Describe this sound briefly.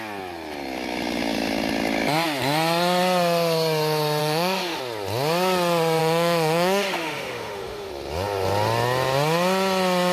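Stihl MS 382 two-stroke chainsaw ripping a log into boards, running at full throttle in the cut.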